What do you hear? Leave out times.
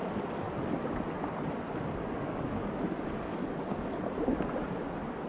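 Swift river water rushing and splashing steadily around a paddled kayak, with some wind on the microphone.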